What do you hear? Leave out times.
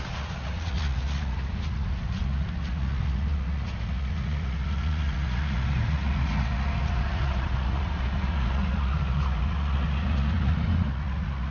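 Engine of a nearby motor vehicle running steadily.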